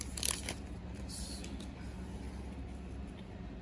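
Trading-card pack wrapper crinkling and tearing open, in two short crackly bursts within the first second and a half, followed by quiet handling.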